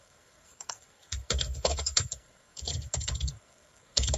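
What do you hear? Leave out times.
Typing on a computer keyboard.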